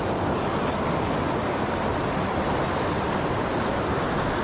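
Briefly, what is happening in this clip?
A loud, steady rushing noise that runs without a break, like wind buffeting the microphone or fast water.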